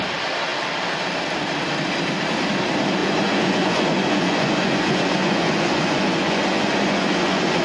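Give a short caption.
Freight train of tank wagons and open wagons, hauled by a ČD Cargo class 363 electric locomotive, rolling past at steady speed: a continuous rumble and clatter of wheels on rail.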